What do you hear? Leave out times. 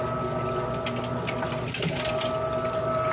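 Electrolux LAI17 17 kg top-load washing machine agitating a load of jeans and shorts in water.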